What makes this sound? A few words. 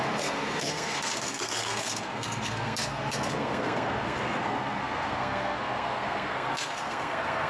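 uPVC trim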